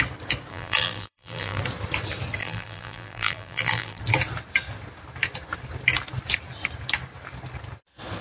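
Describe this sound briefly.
Metal fork clicking against a glass bowl and plate while mashing grilled eggplant.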